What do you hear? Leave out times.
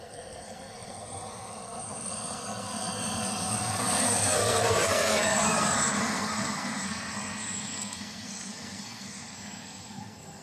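Turbine of a 1:3 scale Messerschmitt P1110 model jet (Frank VRaptor drive) passing close as it comes in to land.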